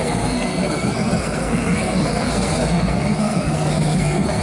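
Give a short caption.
Radio-controlled Overmax X-Monster 3.0 monster truck driving and sliding on loose sand: its electric motor whirs steadily, with its tyres scrabbling through the sand.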